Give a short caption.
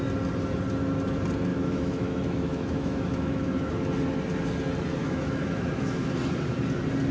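Steady mechanical hum of supermarket equipment, with several held tones that drop out and return now and then.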